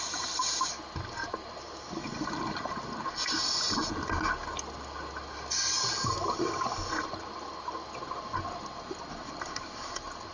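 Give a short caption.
A scuba diver's regulator heard underwater.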